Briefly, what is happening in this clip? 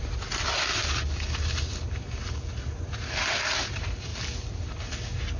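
Wet Sahara dry floral foam being crushed and crumbled by gloved hands in a plastic tub.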